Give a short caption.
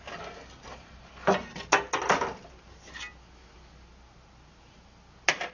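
Galvanized steel post stirrup clinking and knocking as it is handled.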